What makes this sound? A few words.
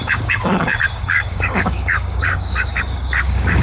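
duck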